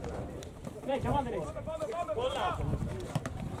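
Men's voices calling out on a football pitch, with a steady low rumble underneath.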